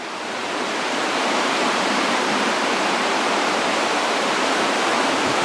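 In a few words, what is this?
ambient noise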